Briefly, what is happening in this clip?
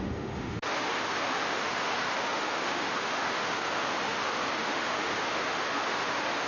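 Typhoon wind and rain: wind rumbling on the microphone.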